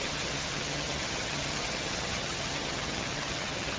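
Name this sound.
noise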